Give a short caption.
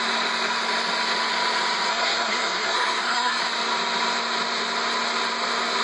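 Nutribullet Pro 900 900-watt personal blender running steadily at full speed, its blades churning apple chunks, baby carrots, spinach and water that have already been blended to a smooth liquid. The motor keeps a constant pitch the whole time, with no change in speed.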